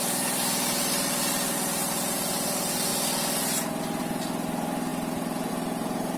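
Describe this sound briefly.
Single-cylinder 'dompeng' diesel engine running steadily under load, belt-driving a homemade circular saw bench. The spinning blade adds a high hissing rasp that comes and goes several times as planks are pushed through it.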